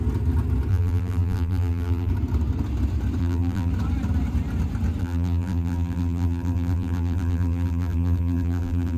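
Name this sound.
race car engine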